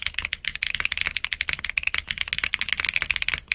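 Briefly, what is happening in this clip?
Rapid, continuous typing on an Arc60 mechanical keyboard fitted with a polycarbonate plate and Sarokeys Strawberry Wine switches.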